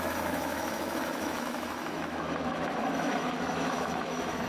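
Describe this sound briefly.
Helicopter engine and rotor running steadily.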